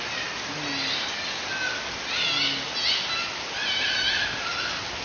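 Steady rain falling on leaves, grass and ground. Over it a bird chirps a few times about halfway through, and there are two short low hoots.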